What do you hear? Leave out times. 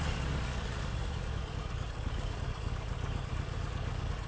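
Harley-Davidson Sportster Forty-Eight's air-cooled 1200 cc V-twin running under the rider.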